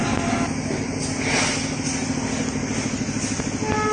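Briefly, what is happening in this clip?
Horn of an approaching WAP-7 electric locomotive hauling a high-speed express, sounding two long blasts.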